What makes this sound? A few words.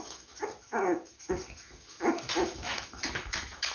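dog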